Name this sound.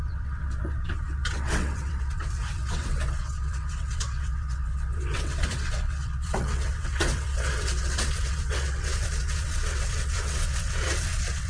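hum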